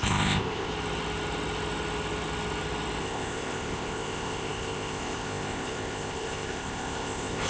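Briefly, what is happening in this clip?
Diesel tractor engines running.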